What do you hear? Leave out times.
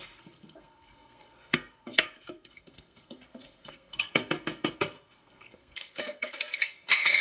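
Wooden spoon stirring diced apples in a stainless steel saucepan, knocking and scraping against the pan.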